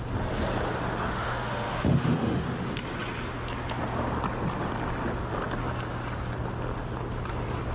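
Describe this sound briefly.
Ice skates gliding and scraping over the rink, mixed with wind buffeting the moving camera's microphone, over a steady low hum.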